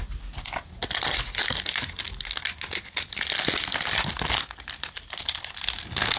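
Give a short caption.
A foil Yu-Gi-Oh! booster pack being torn open by hand.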